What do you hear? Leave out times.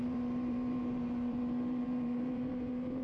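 Yamaha YZF-R6 inline-four sport bike engine at speed on track.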